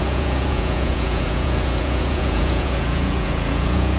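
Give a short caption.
A boat's outboard motor runs steadily under way, its low hum wavering a little in pitch, over a loud rush of wind and water.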